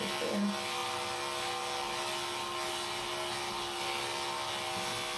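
Electric grooming clippers buzzing steadily as they trim a Bichon Frise's coat.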